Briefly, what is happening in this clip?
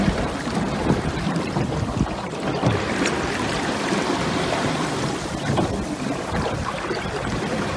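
Wind-driven chop splashing and rushing along a Mirror dinghy's hull as it sails, with gusty wind.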